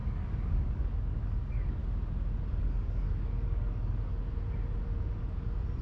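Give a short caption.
City street ambience: a steady low rumble of road traffic, with a few faint short high chirps above it.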